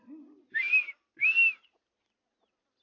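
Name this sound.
francolin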